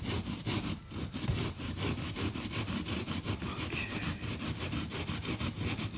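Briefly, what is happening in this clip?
Steel wool pad scrubbed rapidly back and forth along the edge of a stained glass panel: a steady rasping rub.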